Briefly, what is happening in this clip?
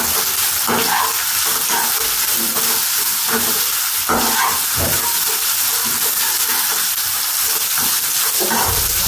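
Shredded cabbage, carrot and capsicum stir-frying in a non-stick wok with a steady sizzle.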